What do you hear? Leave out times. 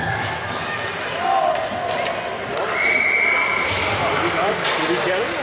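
Spectators talking and calling out in an echoing ice arena during a youth hockey game, with scattered sharp knocks of sticks, puck and boards.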